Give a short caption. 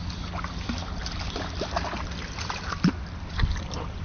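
A hooked perch being played and reeled in on a baitcasting rod. Irregular small splashes and clicks sit over a steady rumble of wind on the microphone.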